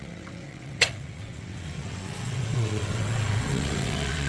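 An engine running steadily, growing louder from about two and a half seconds in, with a single sharp click about a second in.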